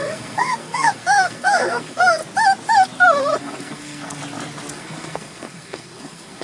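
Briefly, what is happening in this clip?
Puppies whimpering and yelping as they wrestle.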